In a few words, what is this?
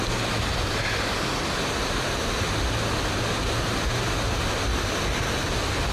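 waterfall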